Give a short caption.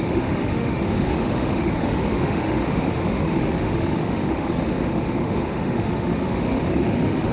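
Steady road and engine noise inside a Toyota van's cabin at highway speed.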